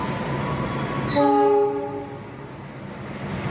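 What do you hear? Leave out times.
KAI CC 206 diesel-electric locomotive pulling a passenger train into a station.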